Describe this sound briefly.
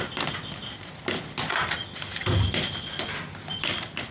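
Spoon and fingers mashing crumbly steamed fishing bait in a plastic bowl: irregular quick clicks and taps of the spoon against the bowl, with scraping in between.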